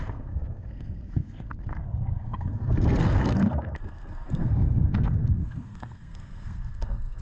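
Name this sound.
scuba breathing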